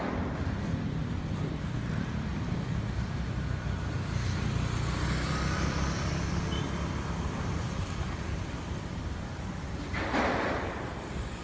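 Roadside traffic ambience: a steady low rumble of road traffic, with a brief rush of noise at the start and a louder one near the end.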